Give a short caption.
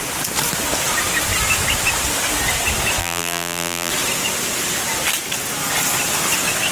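Chickens calling.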